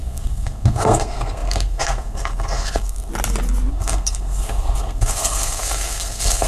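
Plastic packaging being handled: a knock about a second in and scattered light clicks and rustles, then steady crinkling of a plastic bag from about five seconds in.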